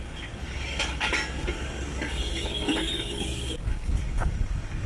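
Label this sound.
hammer on rim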